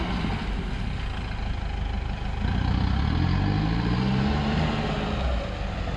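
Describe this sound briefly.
Off-road 4x4's engine revving hard through mud.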